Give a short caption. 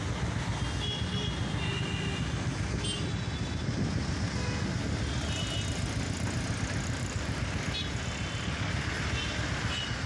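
Busy city road traffic: car, truck and motorbike engines running in slow traffic, with horns tooting several times.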